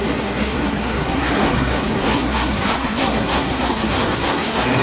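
Pastel pencil scratching across pastel paper in quick, short repeated hair strokes, several a second, starting about a second in.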